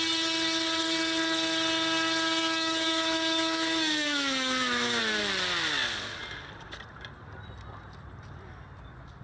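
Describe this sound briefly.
The propulsion motors of a small air-driven bait boat running with a loud, steady high whine.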